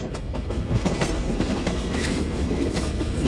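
Running noise of a moving train heard from inside a passenger car: a steady low rumble with irregular clicks and knocks.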